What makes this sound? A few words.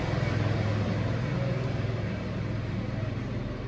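engine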